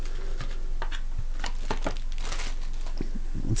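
Foil wrapping and a cardboard box rustling and crinkling as a trading card pack is handled and lifted out, in scattered small clicks and rustles.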